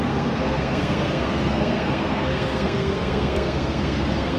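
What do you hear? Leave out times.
Airbus A350-900's Rolls-Royce Trent XWB jet engines running at taxi power.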